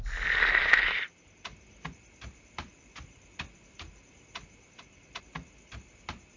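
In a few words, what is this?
footsteps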